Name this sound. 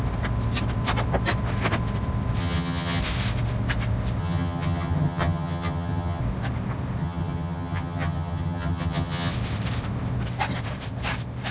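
workbench handling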